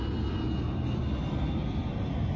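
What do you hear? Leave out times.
An airplane flying past: a steady engine rumble with a faint whine that slowly drops in pitch as it goes by.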